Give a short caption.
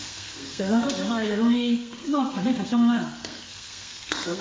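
Food frying and sizzling in a pan while it is stirred.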